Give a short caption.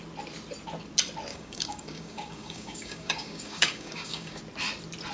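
Fork clinking and scraping on a ceramic plate, with other irregular sharp clicks and knocks of eating at a table.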